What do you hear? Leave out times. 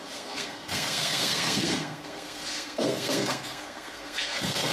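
Metal straightedge scraped across wet cement render on a wall, in long hissing strokes, with a few sharp knocks of the tool in between.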